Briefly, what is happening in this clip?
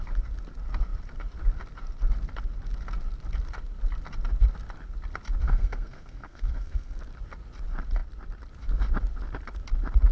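Cross-country skis and poles working on a snowy classic track: a quick, uneven run of clicks and scrapes from pole plants and ski strides, over a constant deep rumble of wind on the microphone.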